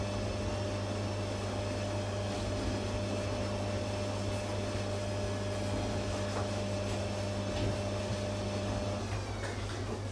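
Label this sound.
machine hum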